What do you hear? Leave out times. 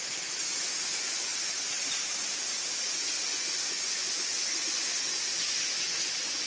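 Edible oil filling line and bottle conveyor running: a steady loud hiss.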